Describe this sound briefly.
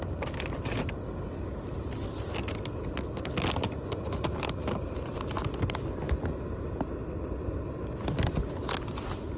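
Scattered clinks, taps and scrapes of metal camp cookware being handled: a diffuser plate, pot and pan being set up on a camp stove. The clinks come irregularly over a steady low background rush.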